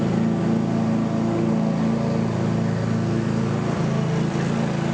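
A motor running with a steady, even hum.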